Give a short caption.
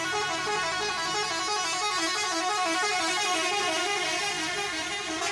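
Bus air horns sounding continuously, a rapid run of changing horn notes repeated over and over like a tune, with the pattern changing several times.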